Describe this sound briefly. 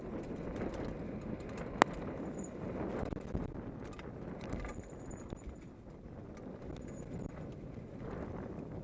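Hardtail mountain bike descending a dirt trail: tyres rolling and skidding over earth and dry leaves, with the chain and frame rattling and sharp knocks over bumps.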